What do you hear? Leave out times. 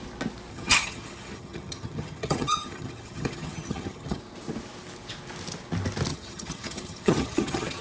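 Capuchin monkey scrambling and bouncing on a large ball on a bed: irregular soft thumps and patter of its hands and feet on the ball and bedding.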